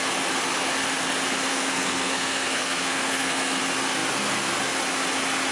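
Mitsui Seiki HJ63A CNC horizontal machining center running under power while its rotary pallet table turns: a steady hiss with a constant low hum underneath.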